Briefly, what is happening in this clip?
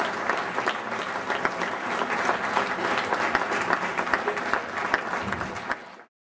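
Audience applauding steadily after a speech, a dense patter of many hands.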